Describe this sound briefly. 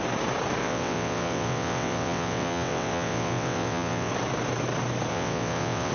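Steady rush of air and runway rumble on a Formula One air racer's onboard camera as the plane rolls out after landing and slows down, with its Continental O-200 engine idling underneath.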